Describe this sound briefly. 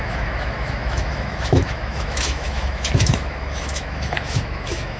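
Spatula stirring and scraping a crumbly flour, sugar and melted-butter mixture in a stainless steel bowl.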